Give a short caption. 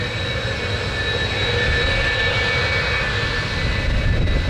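RF-4 Phantom II's twin General Electric J79 turbojets running at taxi power. A steady high-pitched whine sits over a low rumble, and the rumble swells now and then.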